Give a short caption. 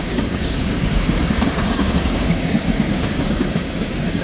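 Freight cars of a mixed freight train rolling past at track side: a steady rumble of steel wheels on rail with the clickety-clack of wheels over rail joints.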